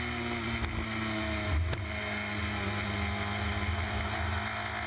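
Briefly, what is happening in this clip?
Formula Renault 2.0 single-seater's two-litre four-cylinder engine at racing speed, heard from on the car: the engine note climbs hard through the revs, drops a step at each upshift, and falls away several times under braking and downshifts.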